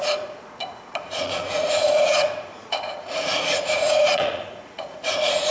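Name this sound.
file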